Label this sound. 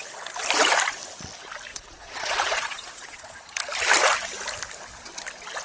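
waves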